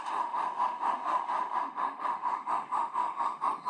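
SoundTraxx WOWSound decoder's Challenger steam exhaust chuffs, played through the model locomotive's speaker as it runs at speed, with a quick, even beat of chuffs.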